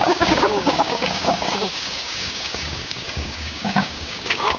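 A wild animal vocalising in a run of short, wavering calls over the first two seconds. The calls then fall away, with a brief burst and a few short clicks around four seconds in.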